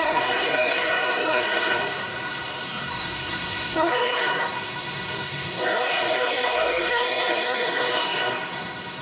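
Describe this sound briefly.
Union Pacific GE AC4400CW locomotive horn sounding the grade-crossing signal.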